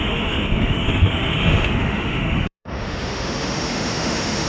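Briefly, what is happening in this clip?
Whitewater rapids rushing around a kayak, picked up close on a camera riding with the kayaker, with paddle splashes through the steady roar of the water.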